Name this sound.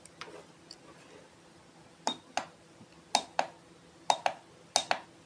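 meter button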